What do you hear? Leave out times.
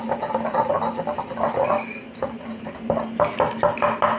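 Kitchen utensils knocking and clinking.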